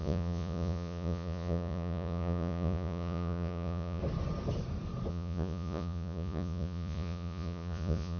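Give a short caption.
Interior ride noise of a moving passenger train carriage: a steady low rumble with a constant thin whine and scattered small clicks from the running gear.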